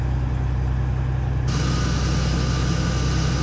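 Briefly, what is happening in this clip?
Crane's diesel engine running steadily with a deep, even drone.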